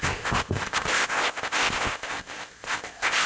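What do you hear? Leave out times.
Bedding fabric rustling and scraping right against the phone's microphone in irregular bursts, with handling noise as the phone is moved under the lifted cover.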